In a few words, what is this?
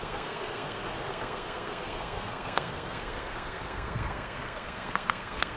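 stream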